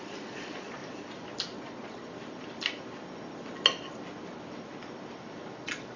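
Metal fork clinking against a ceramic dinner plate in about five short, sharp clicks, the loudest about three and a half seconds in as broccoli is speared.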